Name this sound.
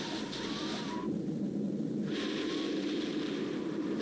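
rumble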